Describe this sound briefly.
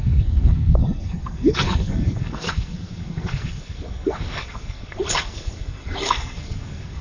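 Geothermal mud pot bubbling.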